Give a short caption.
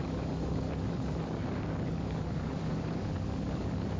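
Boat engine running steadily at speed, one unchanging pitched hum, with wind buffeting the microphone.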